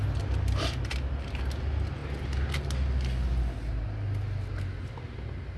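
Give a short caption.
Clear plastic packaging around a replacement phone display crinkling and crackling as it is unwrapped.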